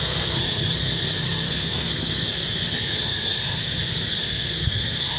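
Steady outdoor insect chorus, a continuous high-pitched drone without pauses, with one small knock about four and a half seconds in.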